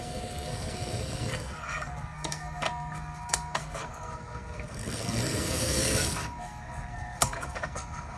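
Small electric motor of a 1950s Revell HO-scale EMD F7A model locomotive chassis, newly fitted with a rubber drive belt, running on test track. It whirs faintly with light clicking from the drive and wheels, swelling in two spells as the chassis shuttles back and forth.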